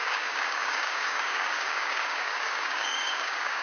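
A large congregation applauding: many hands clapping in a steady, even wash of sound. About three seconds in, a short high tone sounds over the clapping.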